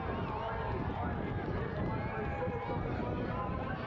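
Crowd chatter: many voices talking at once, steady throughout.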